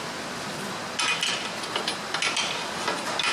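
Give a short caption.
Hand wrench working steel nuts on a tractor's axle housing flange: short runs of ratchet clicks and metal clinks, in small bursts with pauses between.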